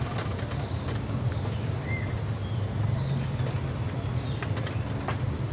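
About five short bird chirps scattered through the middle, over a steady low rumble, with a few sharp clicks from the dry bamboo-leaf litter.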